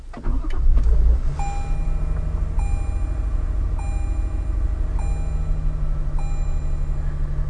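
Toyota Tundra pickup engine started by push button: it cranks and catches about half a second in, flares briefly, then settles to a steady idle. Over the idle the truck's warning chime sounds five times, about once every 1.2 seconds.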